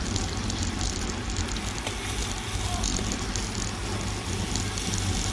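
Wind buffeting the microphone of a bike-mounted camera riding in a racing pack at about 20 mph, a steady heavy rumble with tyre noise on the road. Irregular light clicks from the bicycles run through it.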